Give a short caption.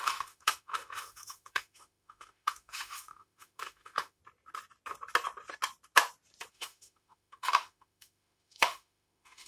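Plastic housing and cover of a solar light being handled and pressed together: irregular clicks, knocks and short scrapes.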